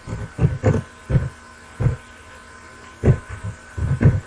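Computer keyboard being typed on slowly, one key at a time: about eight dull, uneven taps over a faint steady electrical hum.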